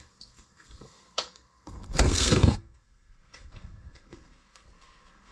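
Crashed FPV drone being knocked loose from where it lodged: a loud rushing scrape lasting about a second, about two seconds in, amid small scattered clicks and knocks.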